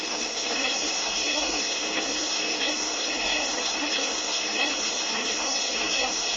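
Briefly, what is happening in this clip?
Hoover Dynamic washing machine in its spin cycle: the drum motor gives a steady hum under a high whine that wavers regularly up and down in pitch.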